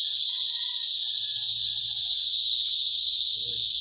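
Steady, high-pitched chirring chorus of insects, loud and unbroken, with a faint thin whistling tone drifting in about half a second in and fading about two seconds later.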